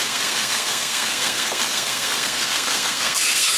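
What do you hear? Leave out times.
A kitchen-knife blade ground against a large motor-driven rotating whetstone: a steady, loud hissing grind over the low hum of the motor.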